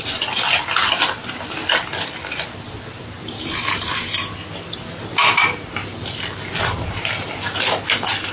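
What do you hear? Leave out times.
A wire whisk working thick biscuit-cake batter in a plastic bowl: faint, irregular clicks and scrapes.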